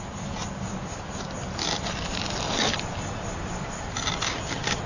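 Fillet knife scraping along a flounder's backbone as a fillet is peeled away, the blade cutting into the skeleton. Quiet scrapes, with one sharp click near the middle and a few light ticks near the end.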